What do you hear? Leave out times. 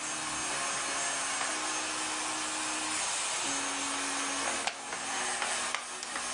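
Handheld hot air gun running, its fan giving a steady blowing rush as it heat-shrinks PVC wrap over a battery pack.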